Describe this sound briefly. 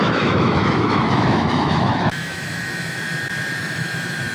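Ilyushin Il-76 transport jets' turbofan engines running as aircraft pass and take off: a steady jet rush with a high whine sliding down in pitch.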